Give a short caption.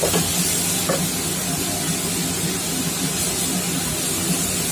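Shrimp and tomatoes sizzling steadily in a non-stick wok, over a steady low hum.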